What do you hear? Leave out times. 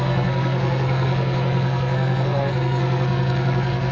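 Vickers Vanguard airliner's Rolls-Royce Tyne turboprop engines running steadily at a constant setting, with a strong droning hum and no change in pitch or level.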